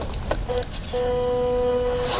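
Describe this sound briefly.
Small electric drive motor of a 1/10-scale WPL D-42 RC van whining at a steady pitch in several spurts as it crawls slowly over rock.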